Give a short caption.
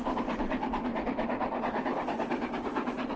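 Harz narrow-gauge steam locomotive working a train uphill under heavy exhaust, heard at a distance.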